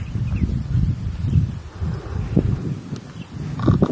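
Cattle lowing, a low rumbling call, louder near the end.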